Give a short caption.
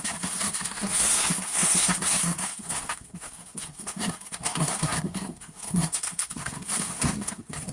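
Handheld garment steamer in use.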